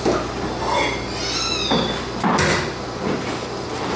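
A fork knocking against a china plate a little past halfway through, the loudest sound. Shortly before it comes a brief high-pitched squeak that rises and falls.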